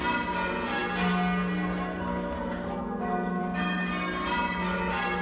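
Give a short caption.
Church bells rung half-muffled in change ringing.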